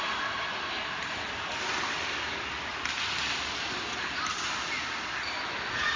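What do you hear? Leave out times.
Badminton rally.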